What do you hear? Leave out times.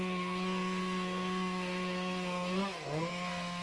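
Chainsaw cutting into the base of a tree trunk, running at high revs, its pitch dipping sharply and recovering again and again as the chain bogs down in the wood.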